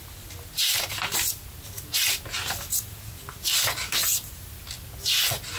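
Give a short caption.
Paper pages of a journal being turned by hand.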